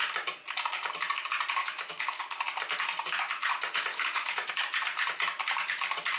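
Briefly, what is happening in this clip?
Typing on a Shipadoo JK200 keyboard with clicky, tactile X Blue switches, knockoffs of Cherry MX Blues; the keystrokes are clicky and loud.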